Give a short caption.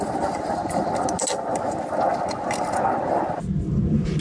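Scattered light metal clinks and scrapes as loose steel parts are handled down inside an open pump-jack gearbox.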